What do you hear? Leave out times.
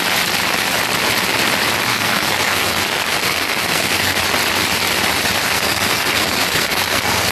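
Heavy rain falling on a wet road, a steady even hiss.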